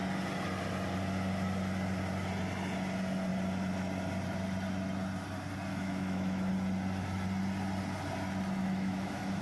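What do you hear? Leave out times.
Kubota DC-70 Pro combine harvester's diesel engine running steadily with a low hum while it harvests.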